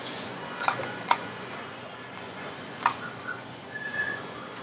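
Several sharp computer mouse clicks, irregularly spaced, over a steady low hiss of room and microphone noise.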